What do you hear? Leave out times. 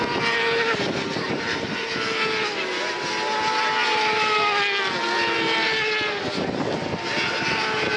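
Racing motorcycle engines at high revs passing along the track, their pitch slowly falling as they go by.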